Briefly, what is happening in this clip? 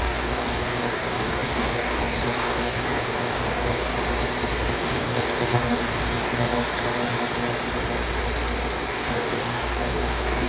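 Broccoli florets simmering in water in a stainless steel pan: a steady hiss over a low, even hum.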